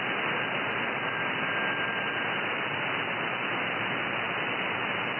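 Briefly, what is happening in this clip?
Shortwave radio static heard in upper-sideband reception.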